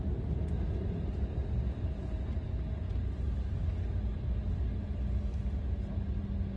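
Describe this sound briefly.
Cabin noise in an Embraer E190 rolling out and taxiing after landing: a steady low rumble from the wing-mounted GE CF34 turbofans and the landing gear rolling on the pavement.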